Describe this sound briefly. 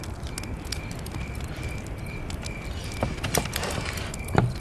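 Knife slicing a grilled flat iron steak on a wooden cutting board, with scattered crackles and clicks.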